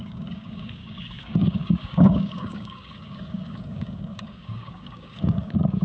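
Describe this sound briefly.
Muffled water sound heard from a camera underwater: irregular low surges of rushing, bubbling water as a snorkeler swims, with a few sharp clicks.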